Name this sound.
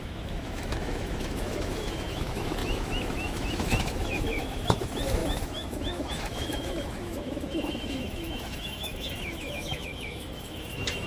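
pigeon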